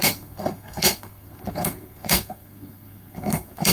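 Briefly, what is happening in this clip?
Keys of a LEGO typewriter model being pressed one after another, each stroke a sharp plastic clack. The strokes come in irregular runs broken by short pauses.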